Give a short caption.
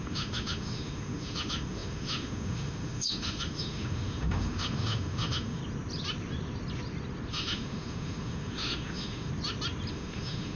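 Eurasian tree sparrows chirping: a steady run of short, high chirps, with four louder, sharper chirps spread through, over a steady high insect drone.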